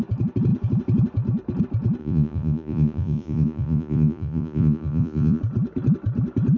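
Craftsman riding mower's engine idling with its idle turned down very low, each firing pulse heard separately in a slow, even beat of about six a second.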